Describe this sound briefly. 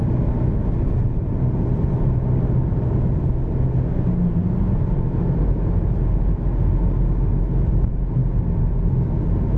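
Car engine and tyre noise heard from inside the cabin while driving on a paved road: a steady low hum with road rumble.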